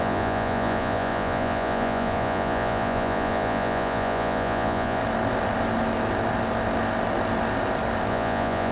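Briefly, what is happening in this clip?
Aquarium filter and air pump running.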